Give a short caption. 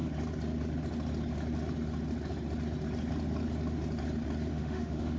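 Mercury Racing 502 big-block V8 marine engine built up to a 540 cubic inch stroker, running at a steady idle on an engine run stand, its water-cooled exhaust discharging through open exhaust pipes.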